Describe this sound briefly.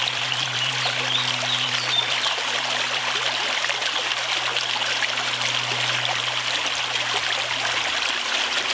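Steady rushing of running water, like a flowing stream, over a low steady hum.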